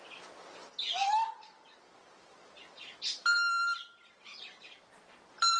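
African grey parrot calling: a short rising squawk about half a second in, scattered chirps, and two flat beep-like tones, one about halfway through and one at the end.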